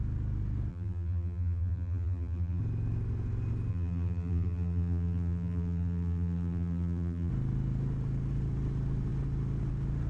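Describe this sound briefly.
Indian Chieftain Dark Horse's Thunder Stroke 116 air-cooled V-twin running steadily on the move.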